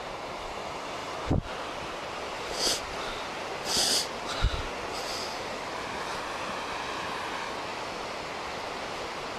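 Walking on a dirt forest trail: a steady rushing outdoor noise throughout, with a sharp low thump about a second in, another about four seconds in, and a few short scuffing sounds in between.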